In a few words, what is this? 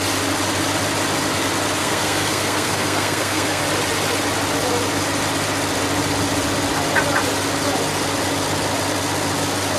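boat engine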